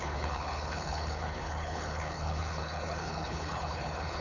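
Tractor diesel engine running hard and steady under heavy load, pulling an overloaded sugarcane trolley; its front wheels lift off the ground and black smoke comes from the exhaust.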